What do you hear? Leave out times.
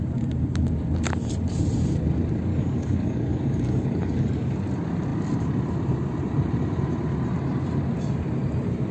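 Steady low engine and road rumble heard from inside a moving car's cabin.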